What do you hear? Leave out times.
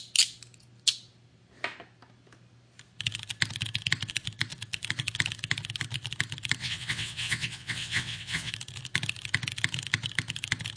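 Mechanical keyboard with broken-in Cherry MX Brown tactile switches (about 1.2 million actuations), an aluminium plate, an O-ring mount and no foam, being typed on. A few separate clicks come first.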